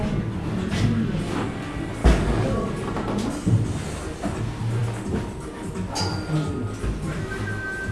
Seilbahnankunft Lauchernalp
Ankunft der Seilbahn auf der Lauchernalp.
Wiler (Lötschen), Schweiz, 8 July 2011